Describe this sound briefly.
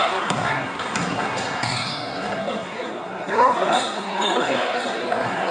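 Basketball game in a gym: a ball bouncing on the hardwood floor, with repeated short strikes and high squeaks of shoes on the court, under a steady wash of crowd and player voices echoing in the hall.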